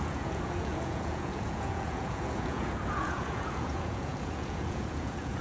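Steady outdoor city ambience: a low, even hum of distant traffic.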